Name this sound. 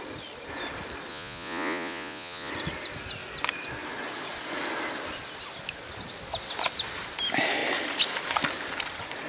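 bird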